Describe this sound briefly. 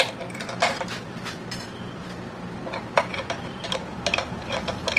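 Allen key turning bolts out of an aluminium jack plate's mounting bracket by hand: scattered light metallic clicks and clinks of the key and bolts against the metal, over a faint steady hum.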